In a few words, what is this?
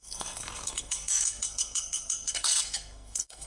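mixing bowl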